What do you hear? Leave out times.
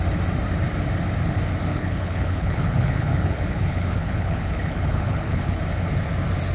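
Diesel engines of a crawler pile-driving rig and surrounding site machinery running steadily.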